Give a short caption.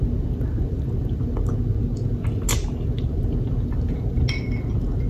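A handful of light clicks and clinks of tableware and a paper napkin being handled, scattered over a steady low background hum.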